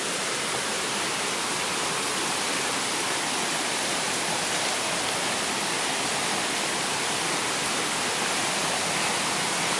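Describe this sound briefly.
Creek water rushing over rocks in small rapids, a steady rush that grows gradually louder as the creek gets closer.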